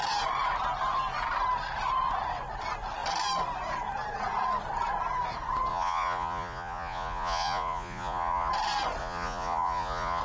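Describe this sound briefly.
A large flock of common cranes calling: a dense chorus of many overlapping trumpeting calls.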